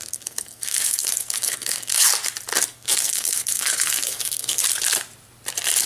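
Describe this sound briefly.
My Little Pony CCG booster pack's foil wrapper crinkling and tearing as it is ripped open, in short crackly bursts.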